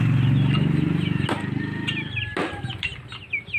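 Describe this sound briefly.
Firewood being split by hand.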